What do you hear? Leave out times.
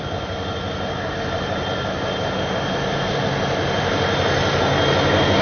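Diesel-electric CC 205 locomotives of a long coal train.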